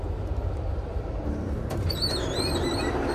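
Passenger train in motion heard from inside the car: a steady low rumble with a sharp click at the start. About one and a half seconds in there is another click, then a wavering high squeal for about a second. Near the end the running noise grows louder.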